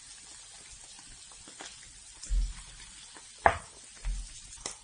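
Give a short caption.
Meat frying in a non-stick pan with a steady sizzle, while a spatula scrapes and knocks against the pan as it is stirred.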